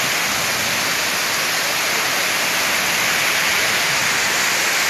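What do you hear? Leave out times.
Heavy monsoon rain pouring down onto a wet street, a steady, loud hiss of falling water with no let-up.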